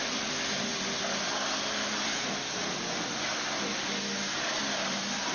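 Pressure washer running, its water jet hissing steadily against a car's bodywork.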